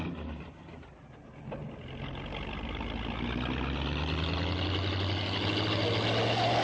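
A car engine running and revving, its pitch sliding up and down, with a dip in level about a second in before it builds again.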